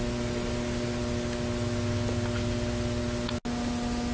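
Steady low electrical mains hum, with a faint click and a split-second break in the sound a little past halfway.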